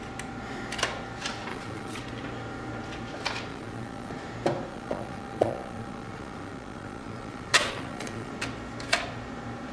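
A Diebold ATM's card reader clicking and clunking as it takes in and reads an inserted card: about ten sharp mechanical clicks spread unevenly, the loudest near the start and about seven seconds in, over a steady hum.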